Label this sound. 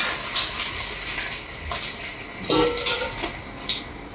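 frying food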